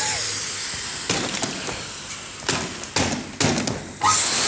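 Metal canister vacuum cleaner going off, its motor winding down, with several clicks and knocks as the machine is handled. It then starts up again with a steady hiss about four seconds in.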